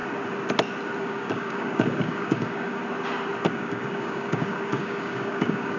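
Computer mouse clicks and keyboard keystrokes, a dozen or so short irregular taps, over a steady background hum.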